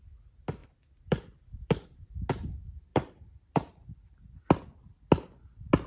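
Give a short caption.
Chopping dry brushwood with a hatchet.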